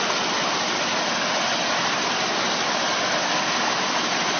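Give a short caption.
Tractor engine running steadily under load while its rear drive harrow churns through a flooded rice paddy, puddling the mud. The rotor's splashing of muddy water makes a constant rushing hiss over the engine.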